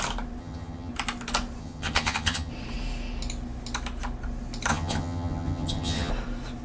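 Typing on a computer keyboard: short runs of quick key clicks with pauses between them, over a faint steady low hum.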